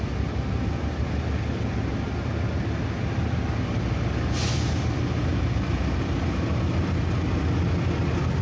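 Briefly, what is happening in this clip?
Argo Bromo Anggrek long-distance passenger train departing and passing.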